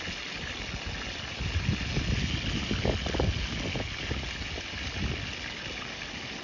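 River water running steadily, with a stretch of low rumble in the middle.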